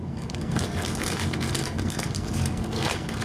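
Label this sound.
plastic bag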